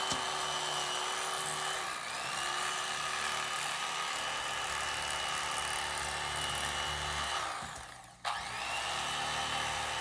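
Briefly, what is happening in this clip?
Corded electric fillet knife running as it cuts through a perch, switched on and off several times with short pauses between. Each time it starts the motor whines up to speed, and its pitch sags briefly a couple of times while it runs.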